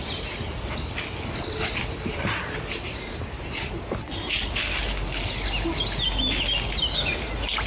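Small birds chirping and trilling repeatedly over a faint background hiss, with a few soft knocks and one sharp knock near the end.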